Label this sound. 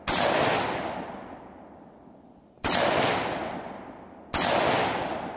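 rifle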